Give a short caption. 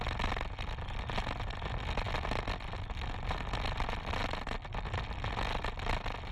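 Wind buffeting the microphone of a handlebar-mounted camera on a moving bicycle: a loud, steady rumble mixed with road noise.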